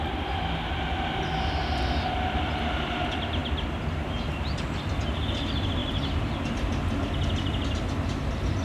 allotment, Treptow, Berlin - abandoned garden, plane crossing
Sonic exploration of areas affected by the planned federal motorway A100, Berlin.
(SD702, Audio Technica BP4025)
Berlin, Deutschland, European Union, 12 May 2013